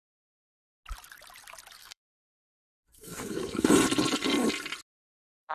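A short, quiet noise with a low thump at its start, then a toilet flushing: a loud rush of water that swells to its loudest about three and a half seconds in and cuts off about a second later.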